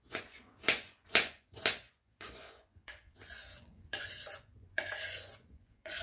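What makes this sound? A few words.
object handling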